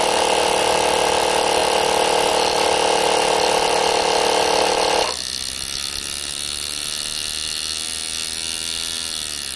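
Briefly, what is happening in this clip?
Half-scale Elmer's "Tiny" miniature single-cylinder engine running fast on compressed air: a rapid, steady mechanical whirr with a hiss of exhaust air, starting abruptly.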